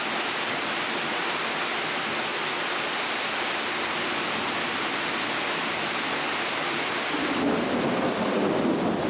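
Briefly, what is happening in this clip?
Heavy rain falling steadily in a thunderstorm.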